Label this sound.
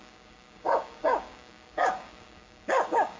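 dog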